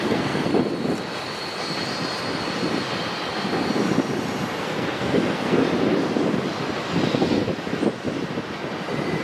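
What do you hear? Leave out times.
Long double-stack intermodal freight train rolling past on a curve: a steady rumble and clatter of wheels on rail, with high wheel squeal from flanges grinding against the curved rail.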